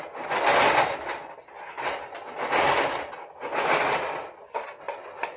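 A wooden spatula scraping and stirring wet vermicelli noodles in a nonstick frying pan: three long scraping strokes, then a few lighter ones near the end. The noodles are sticking to the bottom of the pan.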